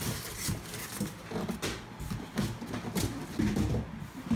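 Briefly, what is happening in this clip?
Cardboard shipping box being flipped over and slid off a foam-packed subwoofer: irregular knocks and thumps with cardboard scraping and rustling between them.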